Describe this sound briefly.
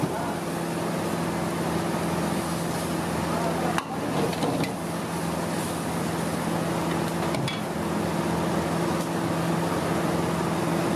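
Liquid hissing and bubbling in a hot iron wok over a gas burner, a steady sizzle with a low hum underneath.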